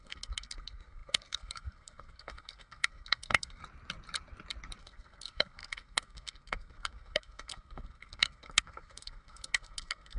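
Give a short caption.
Raindrops striking close to the microphone on a moving motor scooter in rain.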